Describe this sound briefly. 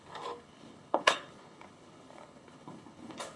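Scattered light metallic clicks and clinks from handling the needle plate of an industrial sewing machine as it is taken off to expose the rotary hook.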